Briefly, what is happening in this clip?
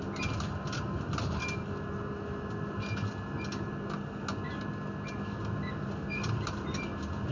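Class 399 electric tram-train running on the rails, heard from the driver's cab: a steady hum and rumble of the wheels and running gear.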